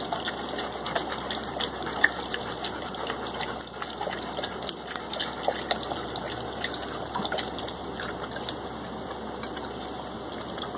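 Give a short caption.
German shepherds lapping water from a stainless steel bowl, a run of quick wet clicks and splashes.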